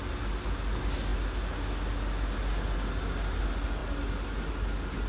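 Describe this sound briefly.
TGV Lyria Euroduplex electric high-speed train pulling away from the platform.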